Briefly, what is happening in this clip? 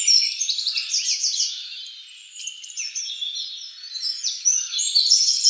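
A dense chorus of high-pitched animal calls.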